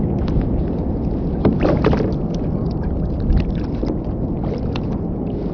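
Steady low rush of sea water and wind around a sit-on-top kayak, with scattered sharp clicks and knocks from handling the freshly caught fish and tackle; the loudest cluster comes about one and a half seconds in.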